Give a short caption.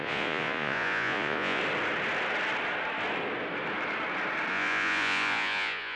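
World War II battle sound: aircraft engines running under continuous rapid anti-aircraft gunfire.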